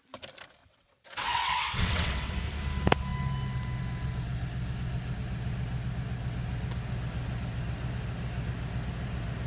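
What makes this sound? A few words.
car engine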